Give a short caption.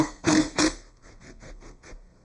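Cordless impact driver hammering screws into the corners of a wooden box-joint hive box, in several short bursts.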